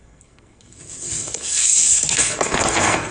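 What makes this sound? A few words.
paper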